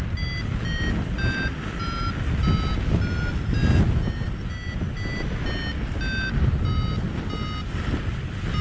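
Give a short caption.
Paraglider's variometer beeping in quick, short tones whose pitch wanders up and down, signalling that the glider is climbing. Underneath runs the rush of wind on the microphone, swelling and fading.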